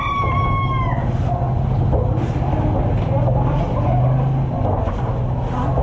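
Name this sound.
rooster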